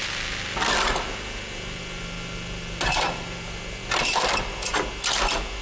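Rusty metal parts of a vintage farm machine being worked: four short rasping, clattering bursts of metal on metal, spaced about a second apart.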